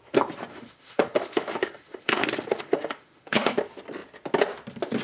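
Handling noise from a moulded plastic-and-card packaging tray as hair dryer nozzle attachments are pulled out of it: several short bursts of scraping, rustling and light knocks with brief pauses between them.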